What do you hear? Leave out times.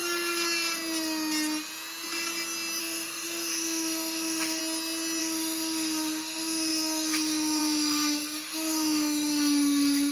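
Handheld rotary tool with a sanding drum grinding a small steel knife blade: a steady high motor whine that sags in pitch when the metal is pressed against the drum.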